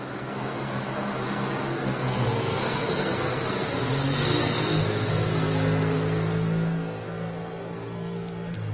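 A motor vehicle's engine passing close by: it swells over the first two seconds, holds a steady engine hum, then drops away about seven seconds in and fades near the end.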